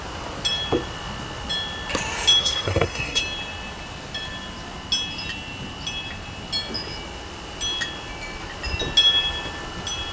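Wind chimes ringing in light, irregular strikes, with high tinkling notes that hang on after each strike. A short rustle comes about two seconds in.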